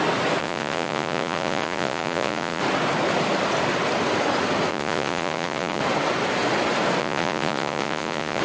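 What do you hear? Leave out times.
River water rushing steadily over rocks, a loud, even rush.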